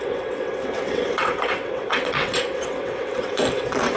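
A handful of light clicks and knocks as a four-pin microphone plug is handled and fitted to a CB radio's front panel, over a faint steady hum.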